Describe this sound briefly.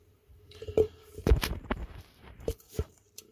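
Scattered clicks and knocks of hands working the anodizing setup: a crocodile-clip lead and the bolt against a glass Pyrex jug and a metal tray.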